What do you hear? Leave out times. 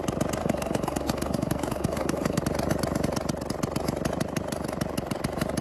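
Twin-cylinder engine built from two Maytag Model 92 two-stroke singles, running steadily with a fast, even firing beat.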